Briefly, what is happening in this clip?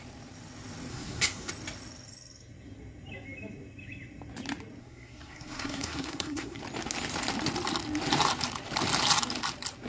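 Wooden spoon stirring ground beef into a thick tomato sauce in a pan, with many small clicks and scrapes against the pan.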